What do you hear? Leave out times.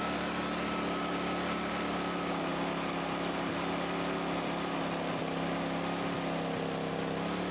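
Fuji Micro 5200i generator's engine running, its speed sagging and picking up again several times. It has a carburettor fault that the owner thinks may be a blocked jet, which makes it stall in operation.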